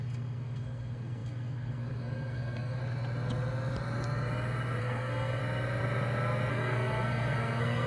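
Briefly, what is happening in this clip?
Steady low hum.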